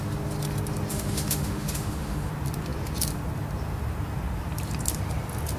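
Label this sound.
metal shims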